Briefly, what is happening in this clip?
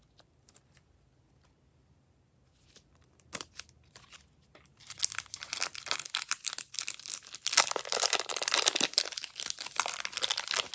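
Thin plastic piping bags crinkling and rustling as thick slime is squeezed and peeled out of them.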